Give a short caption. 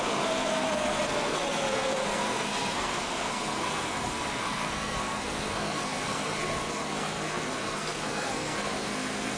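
MARTA rapid-transit train's traction motors whining and falling in pitch as the train slows in the station.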